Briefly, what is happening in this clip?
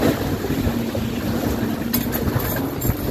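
Boat engine running with a steady low hum, under splashing, churning water and wind buffeting the microphone.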